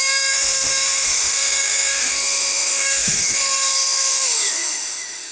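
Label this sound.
vacuum cleaner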